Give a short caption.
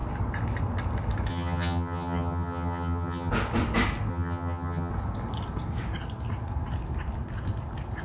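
Cats eating wet cat food from bowls, heard close up: steady chewing with many small clicks.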